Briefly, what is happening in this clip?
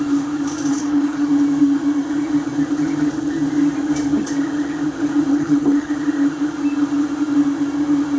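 BLV MGN Cube 3D printer printing at high speed: its stepper motors and cooling fan give a steady, loud hum and whir, with faint ticks from the print head's rapid moves.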